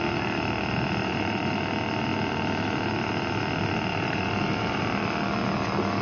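Steady night-time ambience at a riverside fishing platform: a constant drone with several held tones and no distinct events.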